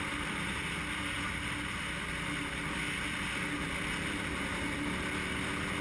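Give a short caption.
On-board sound of a KTM SMT motorcycle's engine under way with heavy wind noise.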